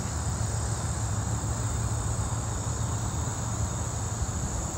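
Insects in the summer trees trilling steadily, a continuous high-pitched chorus over a low background hum.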